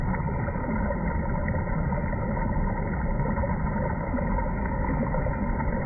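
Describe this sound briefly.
Steady low rumbling background noise with no distinct events.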